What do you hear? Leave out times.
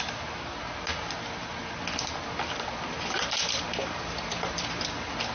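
Plastic clicks and knocks of a Husqvarna 435 chainsaw being handled and turned on a workbench.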